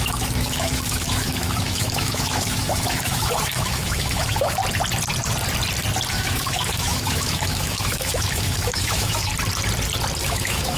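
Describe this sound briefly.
Water trickling and lapping, with many small splashes and clicks from a dense crowd of farmed frogs jostling in shallow water around floating feed pellets.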